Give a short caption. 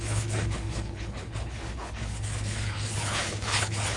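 Cloth rag wiping a car's dusty dashboard in quick back-and-forth rubbing strokes, in several spells, over a steady low hum.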